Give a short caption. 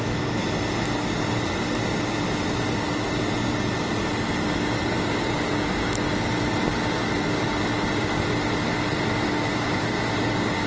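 Boeing 757 jet engines and airflow heard from inside the passenger cabin while the plane moves on the ground: a steady rush with a constant hum and a higher whine.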